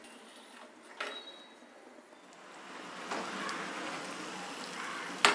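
A thin maida puri deep-frying in hot oil, the oil sizzling steadily from about two and a half seconds in. A light knock comes early on, and near the end a sharp metal clank of the steel slotted spoon against the pan.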